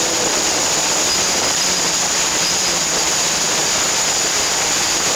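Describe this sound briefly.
Small electric motors and propellers running steadily close to the microphone: a loud rush of air under a high, steady whine, with lower hum lines that shift in pitch now and then.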